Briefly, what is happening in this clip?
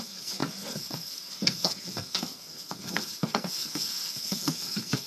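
Young Alpine goat bucks' hooves clattering and knocking irregularly on straw bedding and a wooden pen wall as they jump and scuffle in play.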